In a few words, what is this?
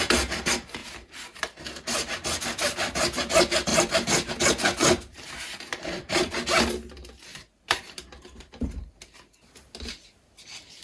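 hacksaw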